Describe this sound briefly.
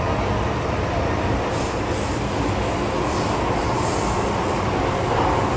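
MTR M-train electric multiple unit heard from inside the car while running through a tunnel: a steady, loud rumble of wheels on rail and running gear. Thin whining tones from the traction motors ride on top.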